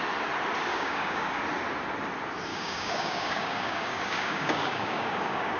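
Ice hockey skates scraping and gliding on rink ice, a steady hiss of play, with a brief higher hiss around the middle and one sharp click about three-quarters of the way through.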